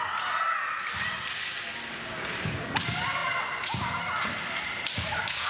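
Bamboo shinai clacking and striking in a kendo bout, with feet stamping on a wooden gym floor: a string of sharp clacks at irregular intervals, the loudest about three seconds in, mixed with short high shouts rising and falling.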